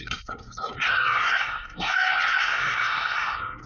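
A teenage girl screaming while being dragged away by force: two long, loud, high-pitched screams, the second longer and dropping slightly at its end. Short knocks of scuffling come before them.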